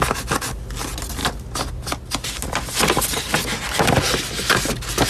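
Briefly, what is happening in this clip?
Ink blending tool's pad rubbed over paper in quick, irregular back-and-forth strokes, inking along the fold lines to age the sheet.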